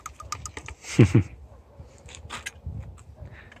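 Light clicks and clacks of a shotgun being handled and reloaded between shots, in an irregular run over the first three seconds, with a short murmured syllable about a second in.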